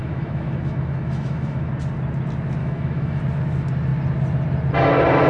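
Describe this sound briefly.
Diesel freight locomotive running with a steady low drone.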